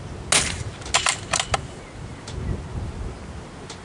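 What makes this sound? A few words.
rifle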